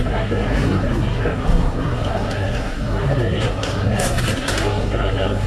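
Busy restaurant ambience: diners chattering indistinctly over a steady low hum, with a few sharp clicks of chopsticks and a spoon against a ceramic noodle bowl, the loudest near the start and about one and a half seconds in.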